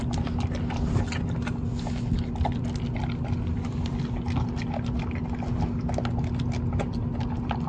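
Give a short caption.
Dalmatian eating dry kibble and cabbage from a bowl: irregular crunches and clicks of chewing and of its muzzle against the bowl, over a steady low hum.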